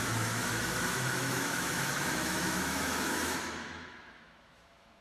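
Steady machine noise, a low hum under a rushing hiss, that dies away about four seconds in.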